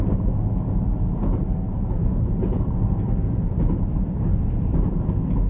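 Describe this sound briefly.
Running sound of a JR Kyushu 817 series electric multiple unit, heard from inside the motor car KuMoHa 817-1009: a steady rumble of wheels on rail as the train runs at an even pace, with a few faint clicks.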